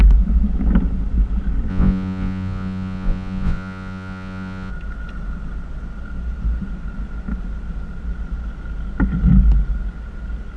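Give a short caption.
Fishing boat idling on the water.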